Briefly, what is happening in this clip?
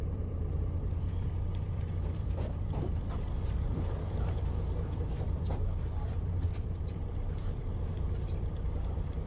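Steady low rumble of a fishing boat's engine, mixed with wind and sea noise, with scattered short clicks.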